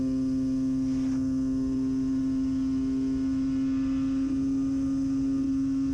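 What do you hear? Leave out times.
Husqvarna 125 WRE's single-cylinder two-stroke engine under way at steady revs, its transmission oil freshly changed.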